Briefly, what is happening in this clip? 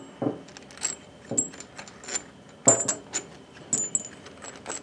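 Loosened steel head bolts being unscrewed by hand and handled on a Copeland 4R/6R refrigeration compressor's head.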